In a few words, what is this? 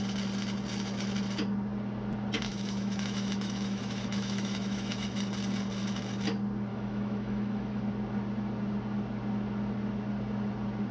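MIG welder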